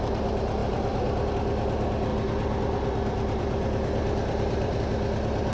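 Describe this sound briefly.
The engine of a Craftsman riding lawn tractor running steadily, loud and close, with an even, fast beat and no change in speed.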